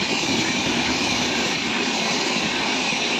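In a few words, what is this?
train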